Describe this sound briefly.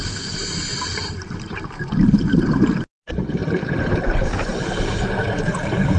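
Scuba regulator breathing underwater.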